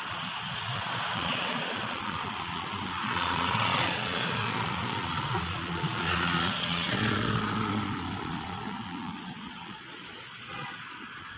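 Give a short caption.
Road traffic passing on a wet road: tyres hissing and engines humming as vehicles go by one after another, the sound swelling and fading with each pass.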